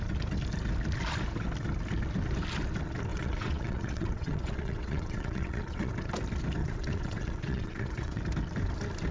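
Steady low rumble of a small boat at sea, its motor idling with water against the hull, and a few faint knocks.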